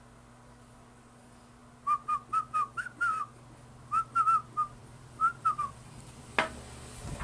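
Short whistled chirps, each note a quick rise and fall in pitch, in three rapid groups: about seven notes, then four, then three. A single sharp click follows near the end.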